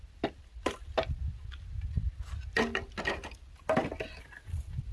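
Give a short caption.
Wooden knocks and clunks of logs being lifted, set down and knocked together as firewood is stacked: a dozen or so sharp hits.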